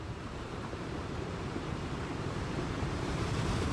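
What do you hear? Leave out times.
Ocean surf.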